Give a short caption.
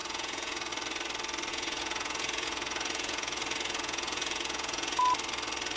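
Vehicle engine running steadily at idle.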